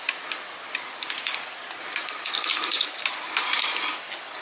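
Light, irregular clicks and taps of a collectible figure's plastic and metal parts being handled and pushed into place, thickest in the middle seconds.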